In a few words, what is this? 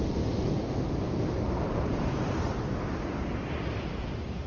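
ocean surf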